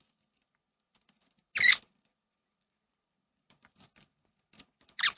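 Handling noise as parts and wires of an EcoFlow River power station are fitted back together: one short clatter about two seconds in, a few faint clicks, then a quick run of sharp clicks near the end.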